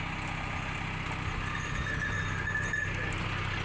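Tractor engine running steadily at idle, a low even hum, with a few short knocks about three quarters of the way through.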